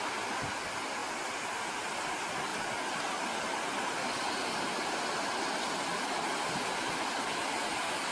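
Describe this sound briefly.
Surf breaking and washing onto a sandy beach.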